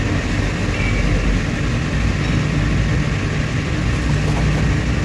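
Steady low mechanical hum of background machinery, with no distinct clicks or knocks standing out.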